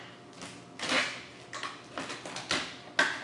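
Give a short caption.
Vinyl wrap film being lifted, peeled and re-laid over a curved hood edge while a felt-edged squeegee card is swiped across it.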